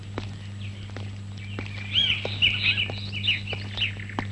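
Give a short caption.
Birds chirping and twittering.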